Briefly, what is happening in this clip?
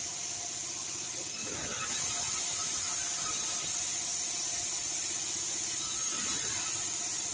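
Sawmill band saw running continuously as red sengon timber is fed through it and ripped lengthwise into boards: a steady high hiss with a constant whine over it.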